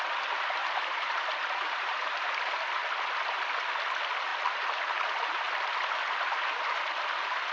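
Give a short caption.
Small rocky forest stream splashing in shallow cascades over stones and past a fallen log: a steady rush of running water with little low rumble.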